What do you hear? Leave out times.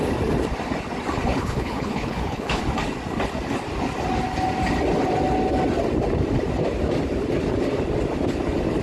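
Electric local train running on the track, heard from on board.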